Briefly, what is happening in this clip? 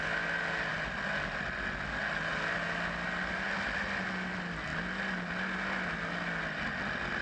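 Onboard sound of a 360 winged sprint car's V8 engine running hard while lapping a dirt oval.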